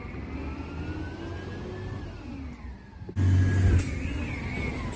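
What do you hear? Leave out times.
Compressed-natural-gas automated side-loader garbage truck pulling away and accelerating.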